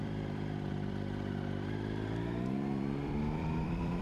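Three-cylinder engine of a Triumph Sprint ST1050 motorcycle running in first gear at low revs through a mini roundabout. About two seconds in, the revs climb as it accelerates away, then hold, over low wind rumble on the helmet microphone.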